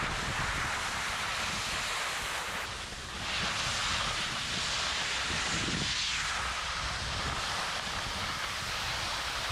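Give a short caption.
Skis sliding and scraping over snow, with wind buffeting the body-worn camera's microphone. After a quieter start.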